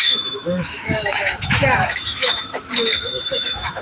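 Light metal clicks and clinks as a cross-brace clamp is fitted onto steel frame tubing and worked by hand.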